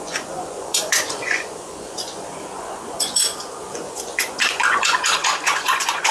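Spiral coil whisk beating a raw egg in a small glass bowl, the metal coil clinking against the glass: a few separate taps at first, then quick rhythmic clinking, several strokes a second, from about four and a half seconds in.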